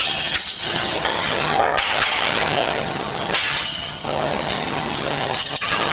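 Iron weight plates on a loaded pin clinking and knocking as the pin is lifted and set back down, with a few sharp knocks over a steady noisy background.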